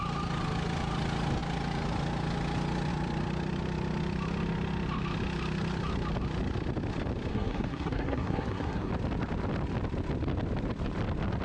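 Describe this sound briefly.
Bizkart rental kart's engine running at speed.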